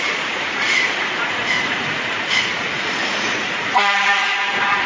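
Fire truck running as it moves slowly over wet pavement, with traffic noise, and a single horn toot lasting just under a second about three and a half seconds in.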